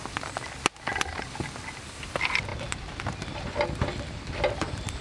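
Campfire crackling, with small irregular pops and snaps and one sharper crack about half a second in.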